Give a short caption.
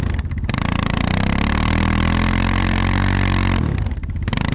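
ATV engine running under load while towing a rider through snow.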